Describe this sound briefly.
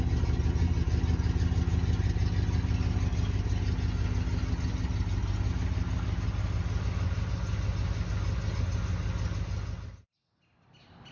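1968 Chevrolet Chevelle SS 396's big-block V8 running steadily, loud.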